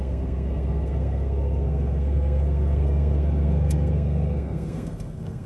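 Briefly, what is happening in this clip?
Vehicle engine and road noise while driving at speed.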